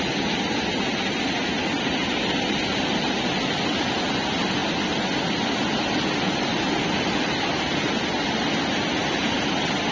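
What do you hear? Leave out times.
Rain-swollen stream rushing and splashing over boulders: a steady, unbroken wash of water noise.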